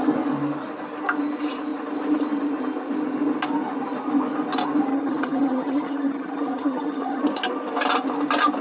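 Stainless-steel dishes being scrubbed by hand, with scattered clinks and knocks of metal on metal, a cluster of them near the end, over a steady low hum.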